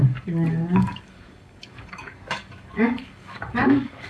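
Light clinks of cutlery and dishes at a table, a few sharp ticks, with short bursts of soft talk in between.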